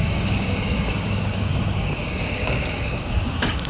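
Delivery box-truck engine idling steadily, a low rumble, with a few light clicks near the end.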